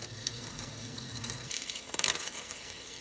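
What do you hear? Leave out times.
Arc welder crackling and sizzling while welding nuts onto rusted bolts so they can be turned off, in a few stretches that stop and start abruptly.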